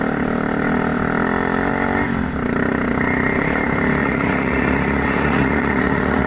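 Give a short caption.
Off-road motorcycle engine running under way over rough ground, heard from on board. The engine note holds steady, with a few shifts in pitch as the throttle changes.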